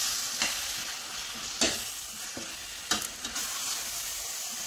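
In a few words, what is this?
frying mince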